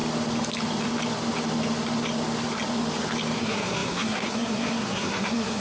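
A person chewing a mouthful of a soft steak-and-cheese sandwich with the mouth closed: faint, irregular wet clicks and smacks over a steady low hum.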